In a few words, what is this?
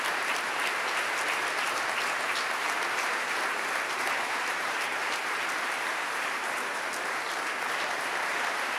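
applause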